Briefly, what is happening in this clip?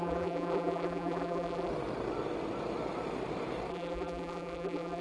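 A pack of about fifteen 125cc two-stroke racing karts running slowly together on a rolling formation lap: a dense, steady engine drone that fades a little as the pack pulls away.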